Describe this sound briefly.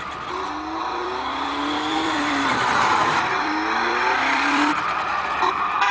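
Remote-control toy Corvette driving across wooden deck boards, making a revving sound that rises in pitch again and again over a steady hiss.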